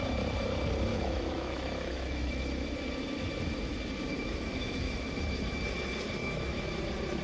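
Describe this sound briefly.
Rescue helicopter's rotor and engines running as it climbs away with a rescuer slung on a long line.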